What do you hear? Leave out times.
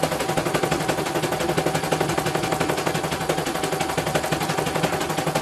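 CNY E900 portable embroidery machine stitching a design at high speed: a fast, even clatter of needle strokes that runs without a break.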